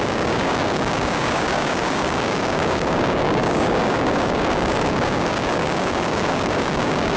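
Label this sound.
wind noise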